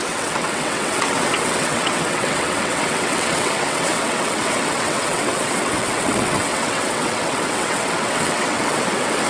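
Heavy ocean surf whipped up by Hurricane Dorian: a steady, unbroken rush of breaking waves.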